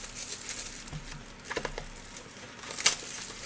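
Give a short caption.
Cardboard trading-card hobby boxes being handled and set down on a table, with plastic wrap crinkling and scattered sharp taps and knocks.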